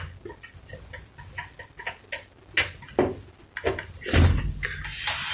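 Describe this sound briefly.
Handling clicks and knocks from an opened satellite receiver as its front-panel display ribbon cable is plugged in and the front panel is moved into place, with a few heavier thumps and short rustles among scattered small clicks.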